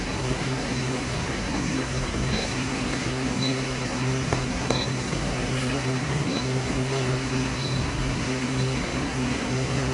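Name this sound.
copier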